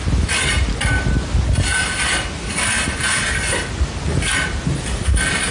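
Metal hand tool scraping along the mortar joints of a rubble-stone wall during repointing, in irregular short scratchy strokes about one or two a second, some with a thin squeak.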